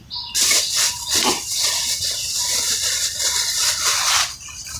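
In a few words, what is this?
mortar and pestle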